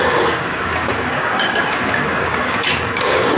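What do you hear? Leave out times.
A metal spoon scraping and clinking against a ceramic soup bowl while noodle soup is eaten, with softer eating sounds between, over a steady background hiss.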